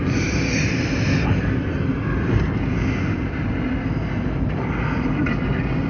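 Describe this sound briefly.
Steady road and engine noise heard from inside the cabin of a 2004 Ford Escape driving.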